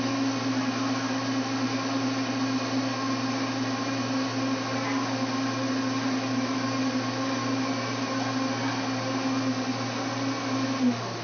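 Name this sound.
electric motor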